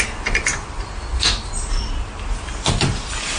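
Peugeot 107's coolant filler cap being twisted back on by gloved hands, giving a few scattered light clicks, the sharpest about halfway through.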